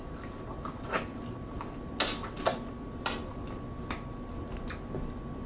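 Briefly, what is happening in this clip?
Close-miked mouth sounds of eating snow crab meat.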